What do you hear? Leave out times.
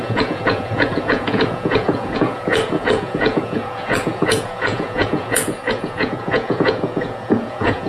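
Double-nut ball screw on an Optimum MH28V mill's X-axis being turned by hand through its coupling, running the table along its travel: a rapid, even run of ticks from the ball nut, with a faint steady hum underneath.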